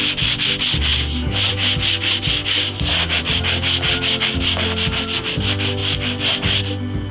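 Hand sanding block rubbed rapidly back and forth over a fused plastic-bag patch on a polyethylene canoe hull, about four strokes a second, to smooth the repair flush with the hull.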